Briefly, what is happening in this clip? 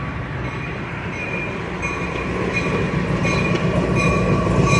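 Diesel locomotive SSRR 2030 approaching with its excursion train, its engine rumble growing steadily louder.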